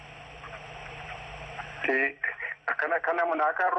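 A steady hiss with a faint low hum for about two seconds, then a man starts speaking over a narrow, telephone-quality line.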